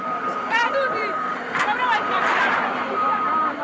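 An earthmover's reversing alarm sounding a steady, high beep about once a second, over people talking. A brief rush of noise comes about two and a half seconds in.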